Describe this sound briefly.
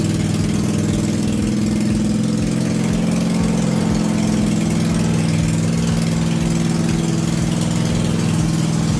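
Cub Cadet RZT-50 zero-turn mower's engine running steadily.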